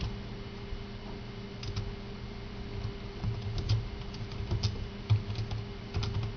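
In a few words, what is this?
clicks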